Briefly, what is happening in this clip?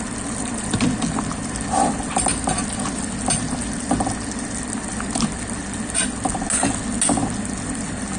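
Shrimp and vegetable soup boiling in an aluminium saucepan, a steady bubbling hiss. Scattered sharp clinks and knocks sound as pieces of eggplant and okra are dropped into the pot.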